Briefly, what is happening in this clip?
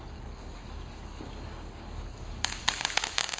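Ground fountain firework spraying sparks.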